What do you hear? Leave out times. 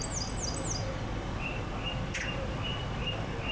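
Songbirds singing.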